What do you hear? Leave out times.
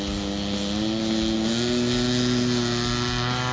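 RCGF 21cc twin-cylinder gasoline engine in a model airplane throttling up for the takeoff roll.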